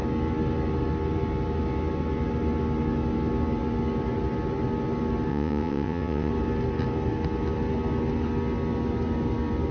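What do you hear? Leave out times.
Cabin noise of an Airbus A320-232 in flight, heard from a window seat beside its IAE V2500 turbofan engine: a steady low rumble with several steady whining engine tones over it.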